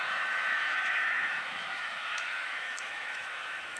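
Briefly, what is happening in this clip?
Lockheed P-2V Neptune air tanker's piston-and-jet engines running as it moves along the runway.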